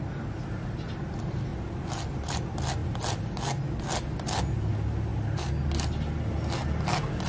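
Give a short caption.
Metal fork tapping and scraping the crisp fried crust of a semolina seeni vadai: dozens of sharp, dry clicks in irregular runs.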